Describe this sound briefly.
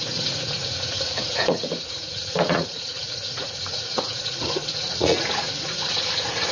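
Chopped shallots and chillies sizzling steadily in hot oil in a wok, with a few knocks and clinks of utensils.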